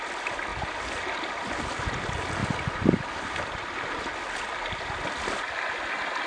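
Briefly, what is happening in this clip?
Shallow river running steadily over gravel.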